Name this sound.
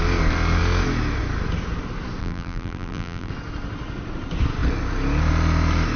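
motorcycle engine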